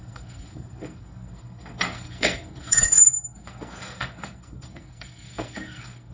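Dishes knocking and scraping on a glass tabletop as a plate is set down, with one loud, brief, high-pitched squeal about two and a half seconds in, followed by a few small clicks over a low steady hum.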